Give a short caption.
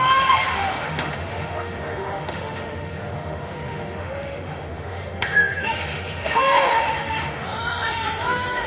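Players shouting calls across a large echoing indoor hall during softball infield practice, broken by sharp smacks of softballs being hit and caught.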